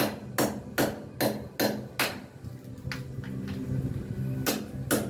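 Steel claw hammer striking a chisel held against a cement-plastered concrete wall, chipping a groove along a marked line: a steady run of sharp metal strikes about two or three a second, a short pause about halfway, then a few more strikes near the end.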